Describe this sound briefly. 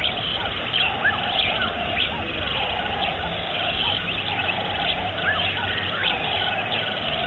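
Outdoor bird chorus: many birds chirping.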